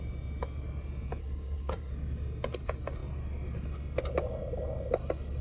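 Irregular plastic clicks as the push buttons on a bassinet's battery-powered soothing unit are pressed and the unit is handled, about a dozen in all, over a steady low hum.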